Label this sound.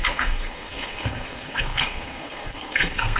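keyboard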